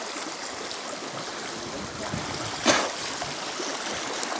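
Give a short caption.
Sea kayak being paddled on choppy sea water: paddle blades dipping and splashing with water slapping along the hull.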